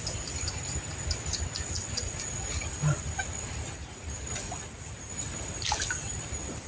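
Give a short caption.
Insects trilling, a steady high-pitched note, faint over a low background hum.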